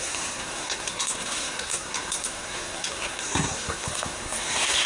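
Light clicks and taps of fingers handling wires and small parts inside an open metal-cased power supply, with a soft knock about three and a half seconds in.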